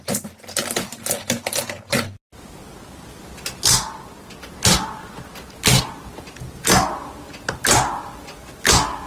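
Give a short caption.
Hands squishing and pressing slime, with many crisp, irregular clicks and crackles from the light-purple iceberg slime.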